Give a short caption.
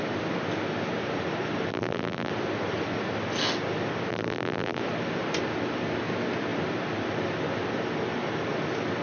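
A steady hiss of room noise, with a few brief light clicks and taps from handling food, a spoon and a hot sauce bottle at the table.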